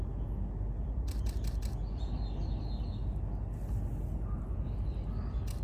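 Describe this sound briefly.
Camera shutters clicking in a few short runs of two or three over a steady low rumble of outdoor background noise, with faint bird chirps.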